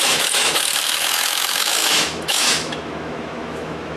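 Cordless impact wrench hammering for about two seconds, then a short second burst, run down on the top-mount nut of a Pedders coilover.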